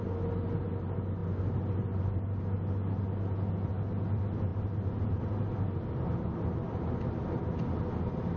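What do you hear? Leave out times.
Steady road and engine noise of a moving car.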